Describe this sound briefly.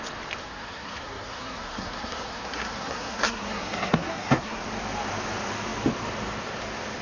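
Mercedes-Benz convertible's power soft top closing: the roof mechanism runs steadily as the fabric top rises over the cabin.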